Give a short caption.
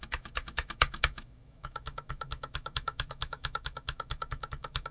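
Typing on a James Donkey S2 low-profile mechanical keyboard with Gateron Brown low-profile 2.0 switches and PBT low-profile keycaps.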